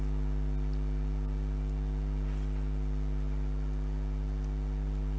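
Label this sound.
electrical hum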